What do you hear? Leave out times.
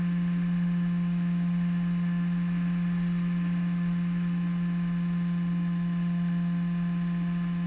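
Multiplex EasyStar 2's electric motor and propeller whining steadily in flight.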